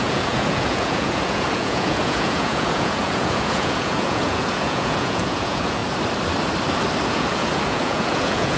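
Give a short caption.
Swollen, muddy river rushing and splashing over rock rapids: a steady, unbroken rush of water.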